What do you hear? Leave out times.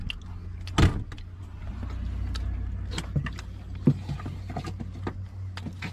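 A truck's engine running with a steady low hum, heard from inside the cab, over scattered clicks and rattles.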